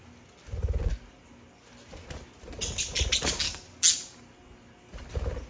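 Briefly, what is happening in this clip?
Budgerigars' wings flapping in short flurries with low bumps as they fly and land.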